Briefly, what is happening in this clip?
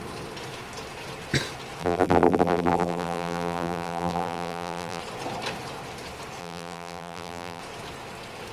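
Thunderstorm rain.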